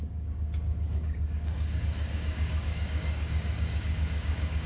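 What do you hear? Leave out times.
Steady low drone of a tuna purse seiner's engine and hydraulic machinery while the net is hauled in through the power block, with a faint regular pulsing over the hum.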